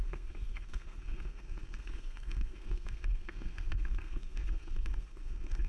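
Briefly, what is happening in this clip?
Mountain bike ride down a dirt singletrack: tyres running over dirt and roots, with frequent rattling knocks from the bike and a heavy low rumble of wind on the microphone.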